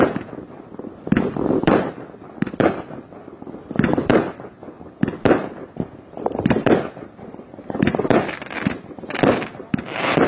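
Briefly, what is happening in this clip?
Aerial fireworks bursting in the night sky.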